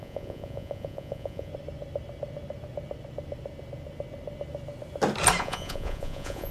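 A steady, rapid ticking, about five ticks a second, over a low hum. About five seconds in, the ticking gives way to a cluster of sharp clicks and knocks.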